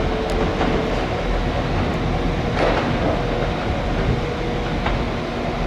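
TransPennine Express multiple unit running slowly beside the platform: a steady hum with a few wheel clicks over rail joints, the sharpest about two and a half seconds in.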